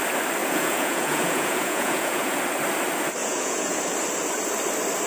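Steady rushing water noise with no distinct events. Its high hiss changes abruptly a little over halfway through.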